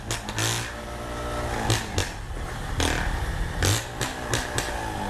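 Motorcycle engine running as it is ridden, its pitch dropping and climbing again as the throttle is eased and opened, with several short loud thumps of noise along the way.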